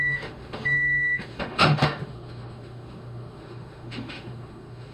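Microwave oven beeping at the end of its 30-second cook: two steady, high, half-second beeps about a second apart. About one and a half seconds in comes a loud sharp clack.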